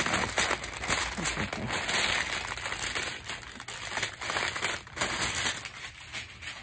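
Clear plastic wrapping crinkling and rustling as it is handled and pulled off a photo book. The sound is a busy run of crackles that dies away near the end.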